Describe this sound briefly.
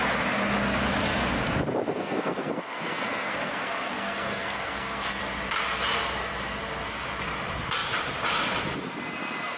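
John Deere 1470E forestry harvester running.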